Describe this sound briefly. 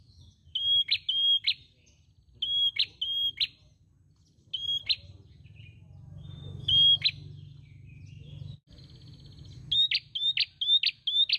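A caged tailorbird calls with loud, sharp, high repeated notes.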